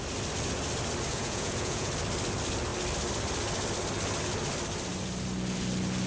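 The engines and propellers of a B-25J Mitchell bomber, a pair of Wright R-2600 radials, drone steadily in flight, heard from inside the aircraft under a dense rushing noise. About five seconds in, the low engine hum grows stronger.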